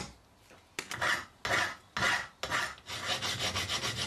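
Hand file strokes on a small mild steel part held in a bench vise: starting about a second in, four rasping strokes about half a second apart, then quicker, lighter strokes near the end.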